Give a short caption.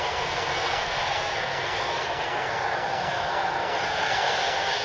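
Airbus H135 helicopter running on the ground before take-off: its twin Pratt & Whitney PW206B3 turboshaft engines and spinning rotors make a steady loud noise, with a faint high whine over it.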